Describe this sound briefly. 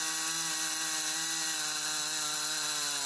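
Stihl MS 362 C two-stroke chainsaw running at high revs in a homemade chainsaw mill, ripping along a log.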